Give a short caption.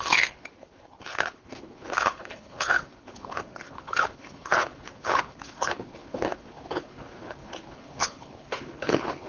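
Close-miked chewing of a crunchy raw green vegetable.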